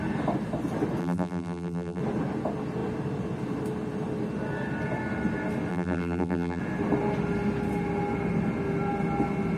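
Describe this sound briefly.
Traction motors of a ScotRail electric train whining, heard from inside the carriage over rail rumble.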